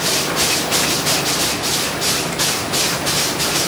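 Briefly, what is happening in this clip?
Plastic bag-making machine running.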